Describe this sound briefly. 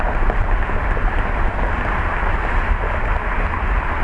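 Car driving along a paved road: a steady rush of tyre and road noise over a deep, constant low rumble.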